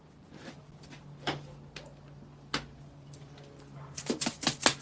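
Small object worked in the hands close to the microphone: a few scattered clicks, then from about four seconds in a quick, even run of sharp clicks, about six a second, over a faint steady hum.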